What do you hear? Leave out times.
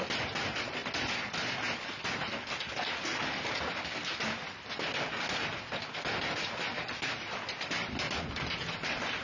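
Hailstorm: hailstones pelting down hard, a dense, unbroken clatter of many sharp impacts on hard surfaces.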